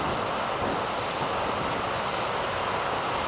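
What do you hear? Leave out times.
Ocean surf breaking on the beach, a steady rush of waves with wind over it.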